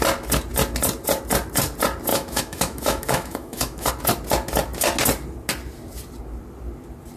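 Deck of tarot or oracle cards being shuffled by hand: a quick run of sharp clicks and slaps, about four or five a second, stopping about five seconds in, with one last click shortly after.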